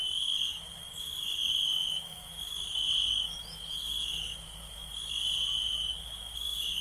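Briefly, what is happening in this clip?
Night ambience of crickets chirping.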